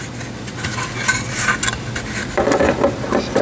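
Plastic LEGO roof plates clicking and clattering as they are set back onto the garage and pressed into place, with a run of louder snaps about two and a half seconds in.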